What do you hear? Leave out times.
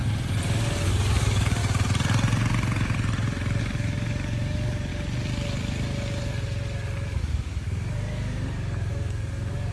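Motorbike engine running steadily while riding, heard from the pillion seat.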